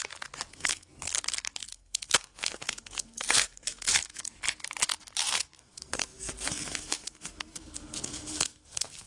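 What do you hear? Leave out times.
Foil wrapper of a trading-card pack crinkling and tearing as it is opened and handled by hand, a long irregular run of sharp crackles.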